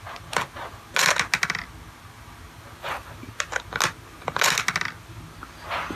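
Hard plastic clicking and clattering from a toy train set's station lever being worked by hand, a string of sharp clicks with two louder snaps a few seconds apart.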